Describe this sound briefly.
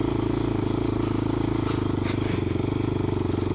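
ATV engine running steadily under a rider.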